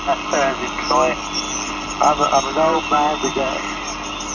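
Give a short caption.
An amateur radio operator's voice on the 40-metre band, received by a homebuilt regenerative receiver and heard through its speaker with steady band hiss behind it.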